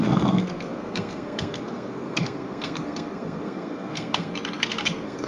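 Computer keyboard typing: a scattered run of quiet, separate keystrokes as a short name is entered into a text field.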